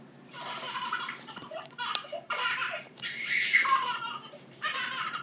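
Laughter in about five high-pitched bursts with short pauses between them.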